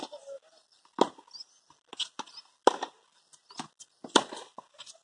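Tennis racket striking the ball in a practice rally: three sharp hits about a second and a half apart, with fainter ticks in between.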